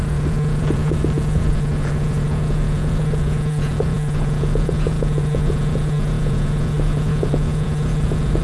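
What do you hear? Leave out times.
Steady low electrical hum with a rumble beneath it, and now and then short squeaks and taps of a marker writing on a whiteboard.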